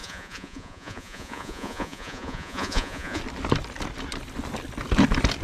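Mountain bike rolling over rocky trail, the frame and drivetrain rattling and clattering, with several heavier knocks of the tyres hitting rock, the loudest about four and a half seconds in.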